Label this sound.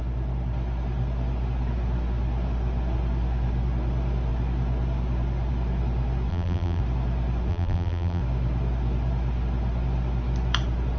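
air conditioner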